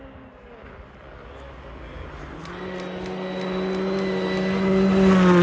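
Ford Fiesta rally car's engine running hard as the car approaches on a snow stage. It grows steadily louder and peaks near the end as the car passes close, where the engine note drops in pitch.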